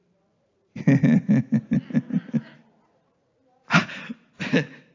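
A man laughing in a quick run of short, even pulses, followed by two brief vocal bursts near the end.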